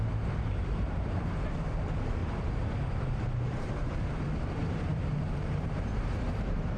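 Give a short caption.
City street traffic.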